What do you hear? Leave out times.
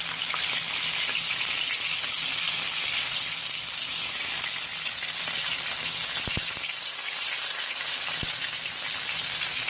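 Whole plaice frying in shallow hot oil in a pan: a steady sizzle, with a few sharp pops in the later part.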